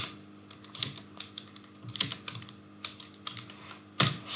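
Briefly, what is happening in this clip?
Typing on a computer keyboard: irregular, quiet keystroke clicks as a terminal command is typed.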